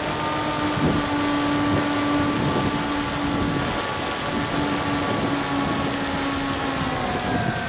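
The Bixler 3 RC plane's electric motor and pusher propeller run at a steady, high-pitched whine over heavy wind rush in flight. Near the end the pitch sags and then rises back as the throttle is eased off and opened again during the landing approach.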